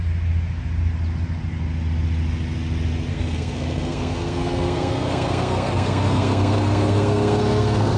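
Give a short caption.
Antique Brockway trucks driving past one after another.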